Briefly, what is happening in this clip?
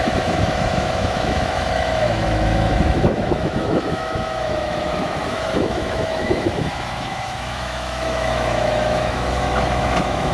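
An excavator's diesel engine runs steadily, with a strong whine over it that steps and dips in pitch a couple of times as the machine works.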